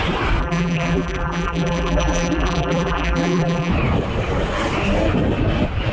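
Wind rumbling on the microphone of a camera on a moving bike, over road and traffic noise. It is a loud, continuous, uneven rumble with no clear engine note.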